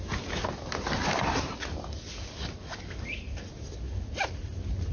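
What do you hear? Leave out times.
Rustling and handling of a hiking backpack as it is shouldered and its straps adjusted.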